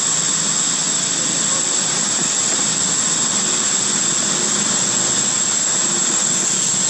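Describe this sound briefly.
Insects giving a steady, unbroken high-pitched drone over a constant hiss.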